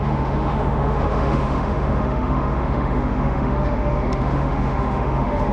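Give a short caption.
Motorboat engine running at low, steady speed.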